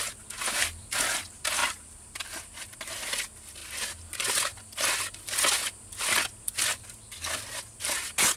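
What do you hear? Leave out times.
A small hand-held block scraped back and forth over wet cement, smoothing a fresh floor.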